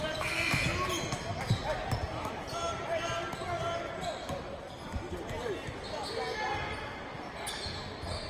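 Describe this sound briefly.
A basketball being dribbled on a hardwood court, repeated thuds that echo in a large gym. Indistinct voices of players, coaches and spectators run under it, with a few brief high-pitched squeaks.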